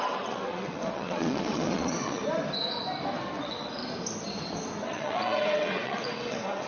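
Dodgeballs bouncing and smacking on a wooden gym floor, as a series of scattered sharp knocks, with players shouting and calling out; everything echoes in a large hall.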